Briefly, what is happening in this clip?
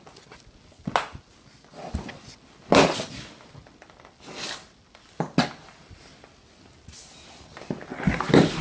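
Footsteps of heeled leather ankle boots on a wooden parquet floor.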